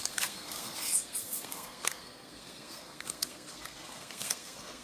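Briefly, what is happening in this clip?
Scattered light clicks and taps as a small circuit board and soldering tools are handled and set down on a work mat, over a low steady hiss.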